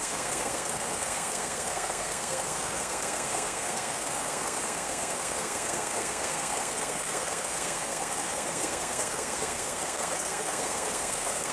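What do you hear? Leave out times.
Steady rain falling through dense leafy trees: an even, unbroken hiss with a few sharper taps of single drops now and then.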